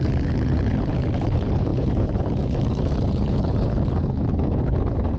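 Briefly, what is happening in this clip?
Cruiser motorcycle engine running steadily at road speed, heard from the rider's seat with wind rush over it.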